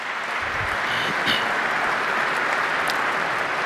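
Audience applauding: many people clapping steadily, the applause building over the first second.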